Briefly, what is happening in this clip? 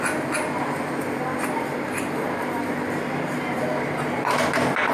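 A steel spoon scraping and clinking against a metal kadai while stirring rice flour roasting in ghee. There are two spells of quick, irregular clinks.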